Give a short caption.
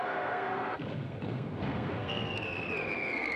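Battle sound of artillery fire over a steady rumble. A long falling whistle of an incoming shell comes first.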